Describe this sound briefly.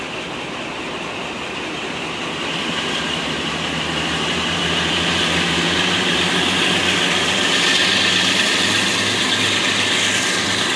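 Diesel locomotive engine worked hard under full power at the head of the train, heard from a carriage window.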